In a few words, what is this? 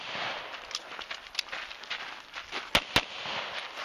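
pistol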